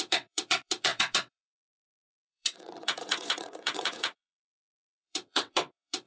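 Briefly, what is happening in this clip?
Magnetic balls clicking sharply as they snap together, in quick runs of several clicks.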